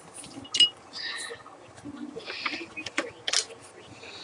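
Handling noise on a workbench as test leads and tools are moved about: light rustling with two sharp clicks, one a little under a second in and another about three and a half seconds in.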